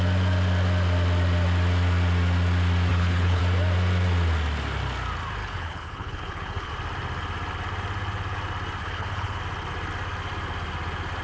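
Mondial Loyal 50i scooter engine running with its belt-drive cover off. It is held at raised revs with the variator and rear clutch spinning, then drops back to idle about four and a half seconds in. Under it is a growl, which the mechanic takes for a bearing inside the engine rather than the variator.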